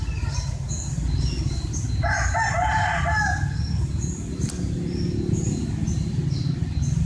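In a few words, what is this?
rooster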